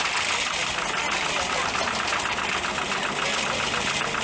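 Small diesel locomotive's engine chugging with a rapid, even beat as it hauls a minimum-gauge passenger train, heard from one of the carriages along with the running noise of the wheels on the track.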